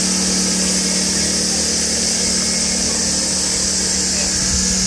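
A steady mechanical hum: a constant low tone with a hiss above it, unchanging throughout.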